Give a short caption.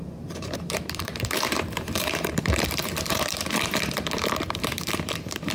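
Plastic candy packaging crinkling and rustling as hands reach in to pull out gummies.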